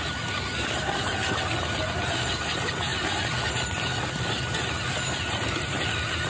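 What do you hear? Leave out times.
WPL C54 RC crawler's small electric motor and gearbox giving a faint, steady whine as the truck creeps over loose stones, with scattered small clicks from the tyres on the rocks.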